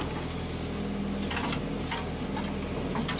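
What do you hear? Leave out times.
Bull backhoe loader's diesel engine running steadily under load while the backhoe digs, with scattered knocks and scrapes as the bucket works through stony soil.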